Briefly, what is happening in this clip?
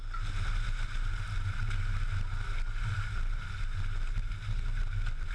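Off-road vehicle driving slowly over a rocky, muddy trail, heard from a camera clamped low on its rock slider beside the front tyre: a steady low rumble of the running vehicle.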